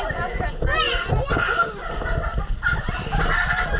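Several people's excited shouts and squeals overlapping in a water-filled cave, with two sharp knocks a little after a second in.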